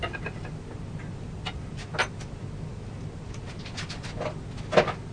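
Scattered light clicks and knocks of hand tools being handled and set down on a wooden workbench, the loudest knock about four and a half seconds in.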